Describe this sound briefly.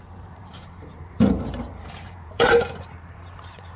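Scattered sharp knocks and clatters, about eight of them at irregular intervals, over a faint steady low hum.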